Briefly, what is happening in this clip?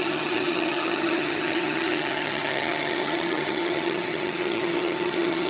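A power tool's high-speed electric motor running with a steady whine over a rush of noise.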